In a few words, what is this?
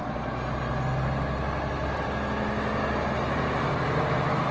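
truck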